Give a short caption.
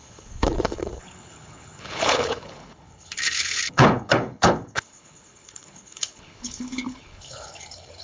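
A run of short kitchen sounds: a few clicks and a splash of liquid.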